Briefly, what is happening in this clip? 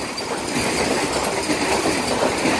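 Vande Bharat Express electric trainset passing at speed alongside a station platform.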